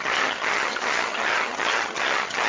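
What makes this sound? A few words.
audience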